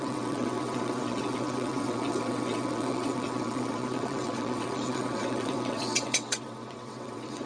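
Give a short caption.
Metal lathe running steadily, with a low hum and a higher whine.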